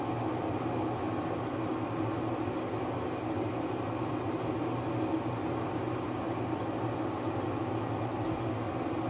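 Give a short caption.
Steady mechanical hum of a running motor, holding several constant tones.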